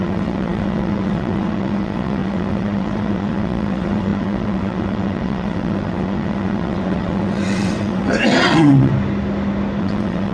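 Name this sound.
cough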